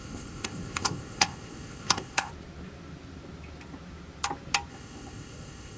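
Six sharp, short clicks with a brief metallic ring, falling in three pairs a fraction of a second apart, over a steady low hum.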